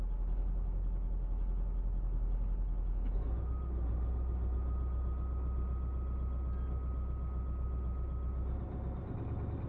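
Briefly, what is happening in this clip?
Heavy truck's diesel engine running, heard from inside the cab with road noise, its note falling and rising several times as the revs change.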